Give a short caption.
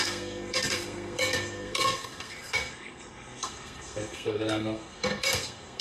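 Metal ladle knocking and scraping against a metal sieve and pot while cooked tomatoes are pressed through to make tomato sauce: a string of irregular sharp clinks and clanks.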